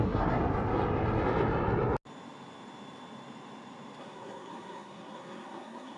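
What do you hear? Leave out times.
Jet airliner engine and airflow noise heard from on board during the approach.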